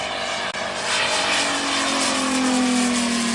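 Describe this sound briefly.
Large radio-controlled Focke-Wulf Fw 190 scale model flying past.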